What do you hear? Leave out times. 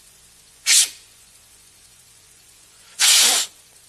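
A man blows two sharp puffs of breath through his lips.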